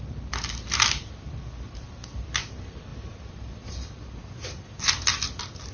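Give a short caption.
Mini plastic building bricks clicking faintly as they are pressed together and picked out of a loose pile: scattered small clicks.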